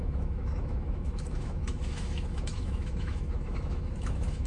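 A person chewing food with the mouth closed, faint small clicks and smacks, over a steady low hum in the vehicle cab.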